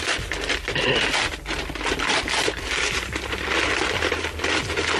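Crinkling and tearing of a white shipping envelope being opened by hand, an irregular run of rustles and crackles.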